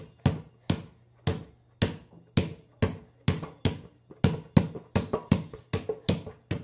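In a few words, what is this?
basketball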